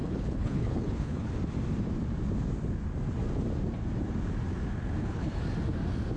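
Steady wind buffeting the microphone of a moving car, with road noise beneath it.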